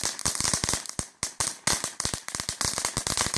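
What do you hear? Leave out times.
Ground firework spraying sparks and crackling.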